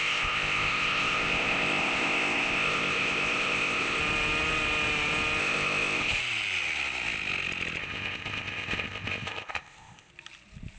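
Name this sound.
brush cutter engine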